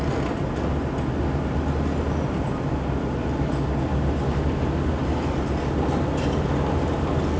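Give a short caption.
Diesel engines of a Zoomlion crawler bulldozer and a Hyundai 220LC-9S excavator running steadily, with clanking of the steel tracks and rock being pushed.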